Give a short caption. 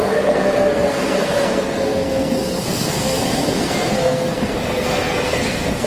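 SBB Re 460 electric locomotive and double-deck passenger coaches passing close by. A steady whine from the locomotive sinks slightly in pitch as it goes by, over a heavy rumble of wheels and rail.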